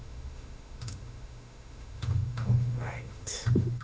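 Open microphones on a video call: a steady low hum with a few clicks, and a faint, indistinct voice in the second half.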